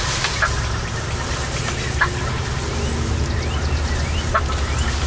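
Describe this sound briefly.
Wild turkey gobblers calling: scattered short clucks and gobbling, over a low steady rumble.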